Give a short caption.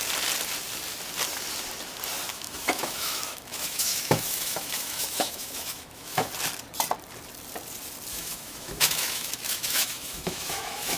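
Plastic wrapping crinkling and cardboard rustling as a packaged electric insect zapper is handled and taken out of its box.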